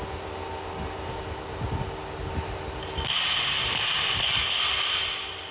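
A loaded barbell with bumper plates is dropped to the gym floor a little past halfway, followed by a few loud, sudden clattering bursts, over a steady fan hum.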